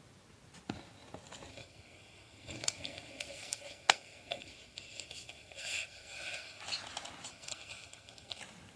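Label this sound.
packaging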